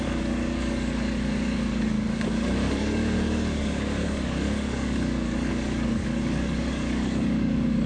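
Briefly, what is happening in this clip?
2019 Polaris Sportsman XP 1000 ATV's twin-cylinder engine running while being ridden along a trail.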